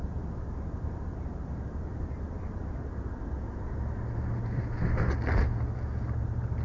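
Bald eagle flying in and landing on a stick nest: a short flurry of wingbeats ending in a loud thump about halfway through. A steady low rumble runs underneath.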